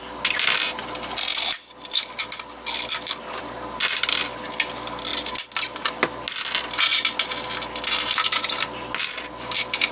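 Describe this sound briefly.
Shards of broken fog light lens glass clinking and scraping in irregular clusters of sharp clicks as they are picked out of the fog light housing.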